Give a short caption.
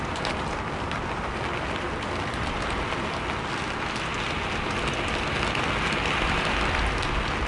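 Rain falling.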